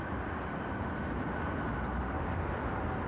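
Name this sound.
jet engine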